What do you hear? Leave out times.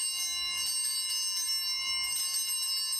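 Altar bells rung at the elevation of the consecrated host.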